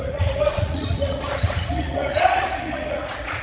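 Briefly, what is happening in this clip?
Basketball being bounced and dribbled on a hardwood gym floor during play, with players and spectators calling out indistinctly, all echoing in a large gym.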